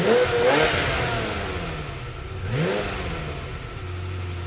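Car engine revved twice from idle. Each blip rises quickly in pitch, then falls slowly back, and it settles to a steady idle near the end.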